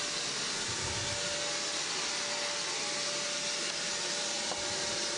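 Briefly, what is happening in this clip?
Vacuum cleaner running steadily while cleaning out an SUV's interior: a loud, even rushing hiss with one constant whine over it and a few dull low bumps.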